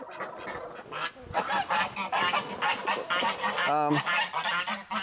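Geese honking: a quick run of short honks, then one loud honk about four seconds in.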